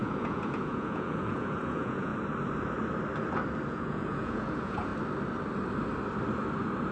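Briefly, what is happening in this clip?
JCB 3DX backhoe loader's diesel engine running steadily under working load, with a steady high whine over it as the backhoe arm digs into the soil.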